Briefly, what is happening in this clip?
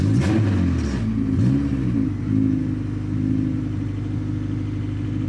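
Swapped-in Honda K24 inline-four in a Toyota MR2 Spyder starting up, heard from inside the cabin.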